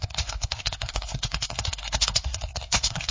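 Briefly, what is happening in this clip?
Rapid keyboard typing.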